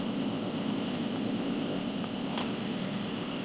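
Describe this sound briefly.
TIG welding arc on a steel pipe joint: a steady hiss over a steady hum.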